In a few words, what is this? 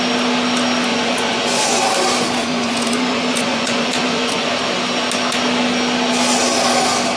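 wrench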